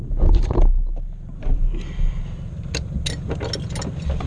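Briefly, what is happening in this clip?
A glider's canopy is unlatched and swung open.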